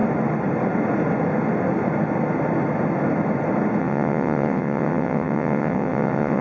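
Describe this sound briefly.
Steady cabin noise of a Boeing 777-300 climbing out after takeoff: jet engine and airflow noise heard from inside the passenger cabin, with a faint steady tone.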